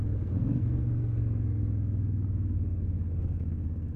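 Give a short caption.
Victory Vegas motorcycle's V-twin engine running at road speed, with wind rushing past.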